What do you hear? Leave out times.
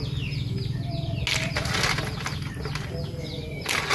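Hands sorting live snails out of a basin of water into a plastic basket.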